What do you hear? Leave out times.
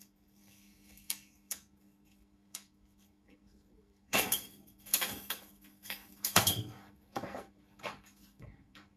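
Scattered clicks, knocks and light metallic rattles of a thin sheet-metal strip and a tape measure being handled on a workbench.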